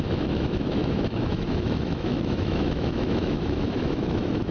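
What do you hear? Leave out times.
Steady wind noise on the microphone of a bike-mounted camera, over the BMW F650ST Funduro's single-cylinder engine running evenly while riding.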